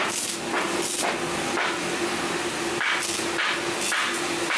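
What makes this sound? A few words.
hammer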